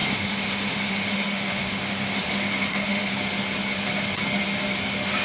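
Graphite pencil sketching on paper: faint scratching of quick strokes, with a few short ticks, over a low steady hum.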